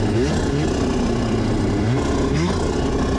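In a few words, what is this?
snowmobile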